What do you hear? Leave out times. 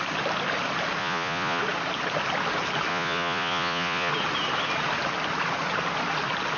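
Shallow woodland brook running over stones and spilling over a low ledge in a small cascade: a steady babbling and splashing of water.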